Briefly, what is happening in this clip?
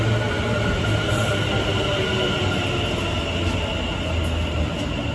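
West Midlands Railway Class 730 Aventra electric multiple unit drawing along the platform. Its low motor hum falls in pitch as it slows, with a steady high-pitched whine above.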